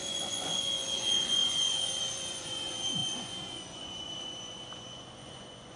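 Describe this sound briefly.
Hobby Top Gun L-39's 90 mm electric ducted fan, driven by its stock 1600kv brushless motor, whining as the throttle is advanced in steps for the takeoff roll.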